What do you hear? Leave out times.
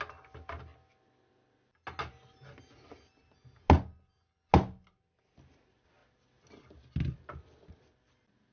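Parts of a cordless circular saw being handled during disassembly: irregular knocks, clatters and rattles of plastic housing and metal motor parts against each other and the workbench.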